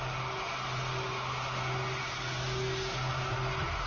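Horizontal machining center cutting aluminum dry, with only an air blast instead of coolant: a faint steady hum under a continuous hiss.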